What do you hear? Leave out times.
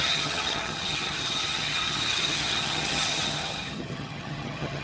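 F-35B Lightning II jet engines running on the ground: a steady high-pitched whine with several fixed tones over a rushing noise.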